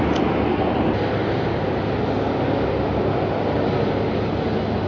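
A boat motor running steadily under way, heard as a loud, even rushing drone.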